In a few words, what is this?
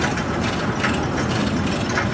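manure spreader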